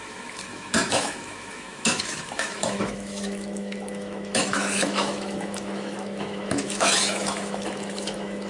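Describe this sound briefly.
Cooking utensil clinking, knocking and scraping against cookware as food is stirred, in irregular strikes.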